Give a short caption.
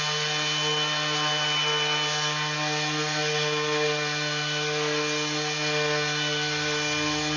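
Bosch GEX 18V-125 cordless random orbital sander running steadily while sanding a wooden board. Its motor gives a constant hum of several steady tones over the hiss of sandpaper rubbing on the wood.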